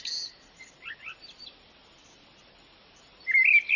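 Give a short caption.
A bird singing.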